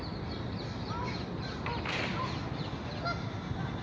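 Waterbirds on a lake giving many short calls over a steady low background rumble, with one sharp click about two seconds in.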